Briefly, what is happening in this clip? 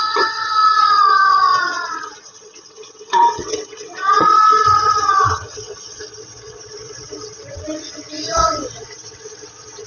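Mutton frying and bubbling in oil and its own juices in a metal pot while it is stirred with a wooden spatula.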